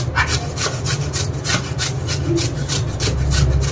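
Pumpkin being grated on a hand-held flat metal grater: rasping strokes, about three a second.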